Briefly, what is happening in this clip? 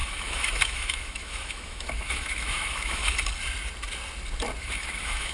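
Racing double scull being rowed steadily.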